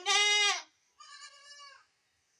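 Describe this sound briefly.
Goat bleating.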